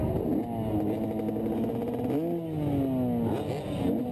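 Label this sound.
dirt bike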